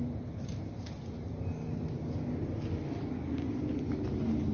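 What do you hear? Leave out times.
Outdoor background: a steady, high-pitched insect drone over a low rumble, with a few faint clicks.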